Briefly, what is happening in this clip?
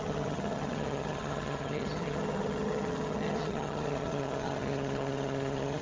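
Air compressor under a stopped Keihan electric train car running steadily, a continuous mechanical hum with a rapid, even pulsing.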